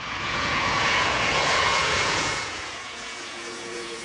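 Jet airliner engines running: a rushing roar with a steady whine over it, loud at first and fading away after about two and a half seconds.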